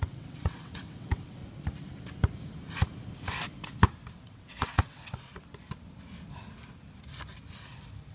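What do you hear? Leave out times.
A ball being juggled with a shoe.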